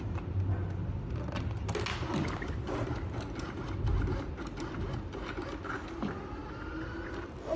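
Alfawise X5 robot vacuum cleaner at its charging dock: a low steady hum, then scattered clicks and knocks, the loudest a sharp knock about one and a half seconds in. Near the end the robot's drive motors run as it backs away from the dock.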